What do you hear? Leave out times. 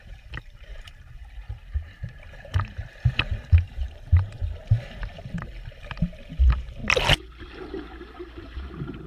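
Swimming-pool water with the microphone going under the surface.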